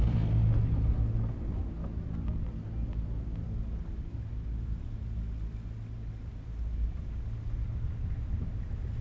Hochmaisbahn, Hinterthal, Austria - Hochmaisbahn chairlift, top to bottom
Riding the Hochmaisbahn on a hot summer day.
23 July 2015, 15:30